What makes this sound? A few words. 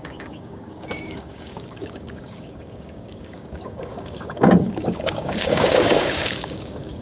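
water splash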